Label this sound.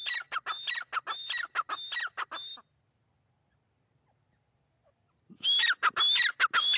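grey francolin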